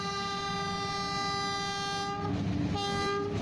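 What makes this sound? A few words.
train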